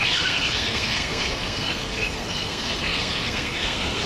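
Birds chirping in a dense chorus of many short, overlapping calls over a steady outdoor background hiss.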